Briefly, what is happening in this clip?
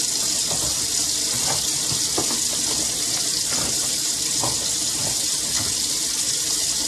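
Kitchen faucet running steadily into a sink, a continuous hiss of flowing water, with a few faint knocks.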